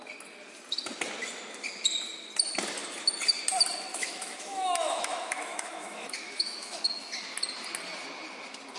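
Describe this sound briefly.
Table tennis ball clicking off rackets and table in rallies, many sharp knocks with short ringing pings, echoing in a large hall.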